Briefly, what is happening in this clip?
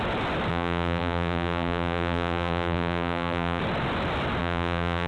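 Onboard audio of an RC FPV plane in flight: a loud, steady rushing of air and motor noise with a faint steady whine from the propeller drive.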